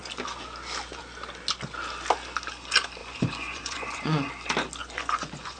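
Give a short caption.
Close-miked eating sounds of people chewing fried chicken wings, with irregular smacks and scattered light clicks and clinks of plates and utensils.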